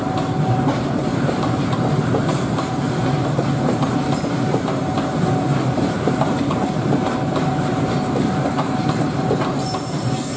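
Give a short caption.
Container freight train's flatcars rolling past on the rails: a steady rumble with wheels clicking over the rail joints.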